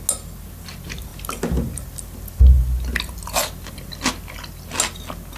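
Close-up sounds of a man chewing a mouthful of herring and Puszta salad, soft wet clicks scattered through. About two seconds in there is one dull low thump, the loudest sound.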